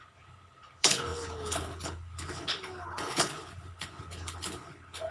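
A metal spatula knocking and scraping in a wok as crabs cooking in broth are stirred, starting suddenly about half a second in. A child's voice can be heard in the background.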